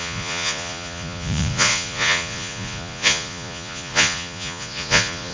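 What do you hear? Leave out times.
A hoe striking into the earth again and again as the ground is dug up.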